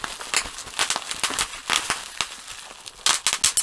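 Plastic bubble wrap of the unpoppable kind crinkling and crackling as it is squeezed in the hands, with a quick run of sharper crackles about three seconds in.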